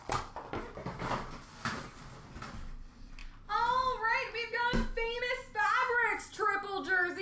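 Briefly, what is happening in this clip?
Scattered clicks, scrapes and knocks of a trading-card box being opened by hand, its insert lifted out and a hard plastic card case handled.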